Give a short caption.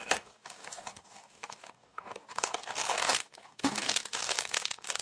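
Small cardboard blind box being opened by hand with a few light clicks and scrapes.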